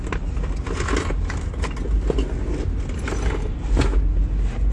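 Inside a car cabin: low, steady engine and road rumble as the car pulls forward, with irregular clicks and rattles throughout.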